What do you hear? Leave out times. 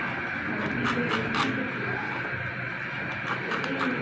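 Kitchen knife cutting slices of sandwich bread on a wooden cutting board: scattered light taps and scrapes of the blade against the board.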